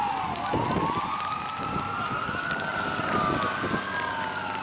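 Emergency vehicle siren wailing: its pitch slides down to a low point about half a second in, climbs over the next two seconds, holds high, then falls again near the end.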